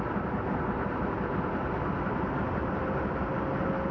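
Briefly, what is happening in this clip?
Tourist train running along the track: a steady rumble of wheels on rails and machinery.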